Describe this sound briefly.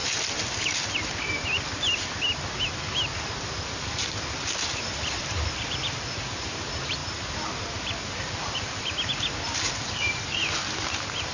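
Newly hatched Pekin ducklings peeping in short high-pitched clusters several times, with scattered clicks and rustling from the straw nest being handled.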